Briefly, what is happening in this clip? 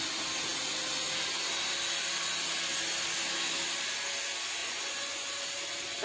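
Steady whirring machine noise with a faint low hum.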